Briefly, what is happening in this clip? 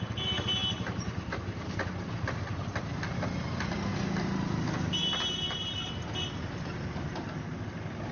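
JCB backhoe loader's diesel engine running steadily amid street traffic, with short vehicle horn toots.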